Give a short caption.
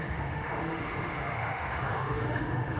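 Small gram-flour phulkiyan frying in a wide metal karahi of hot oil, a steady sizzle over a low rumble.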